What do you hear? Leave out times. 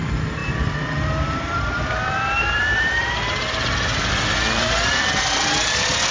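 Electric SAB Goblin Kraken RC helicopter spooling up. The Xnova brushless motor and gear train give a whine that climbs slowly and steadily in pitch, joined by rotor-blade noise that grows louder as the head comes up to speed.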